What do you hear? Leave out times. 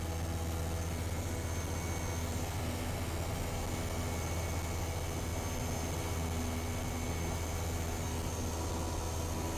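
Hi-Max ultralight aircraft's engine and propeller running steadily in cruise flight: a constant low drone, heard from inside the cockpit.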